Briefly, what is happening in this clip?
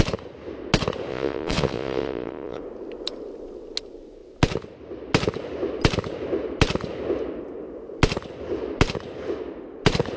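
Gunshots.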